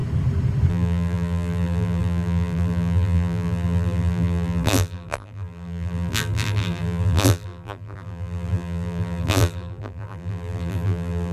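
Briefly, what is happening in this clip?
AR-15 rifle firing three single shots.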